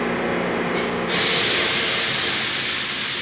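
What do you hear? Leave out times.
R143 subway train standing in the station with its doors open.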